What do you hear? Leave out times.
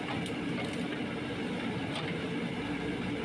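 JCB 3DX backhoe loader's diesel engine running steadily under load while the machine works earth.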